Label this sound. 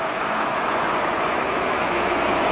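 traffic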